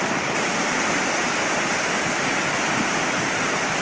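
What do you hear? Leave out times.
Atlantic Ocean surf breaking and washing up a sandy beach, a steady rush of waves.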